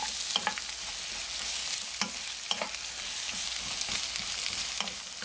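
Sliced Korean zucchini, onion and green onion sizzling in oil in a nonstick wok over high heat, stir-fried with a wooden spatula that scrapes and knocks against the pan several times.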